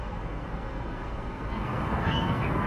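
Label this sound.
bird flock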